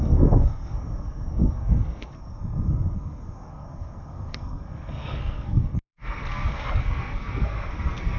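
Wind rumbling on the microphone, with light handling knocks and rustles. The sound cuts out completely for a moment about two-thirds of the way through.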